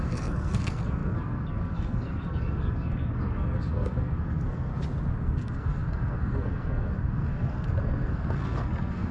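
River water sloshing around wading legs over a steady low rumble, with a bird calling a quick run of short falling notes during the first half.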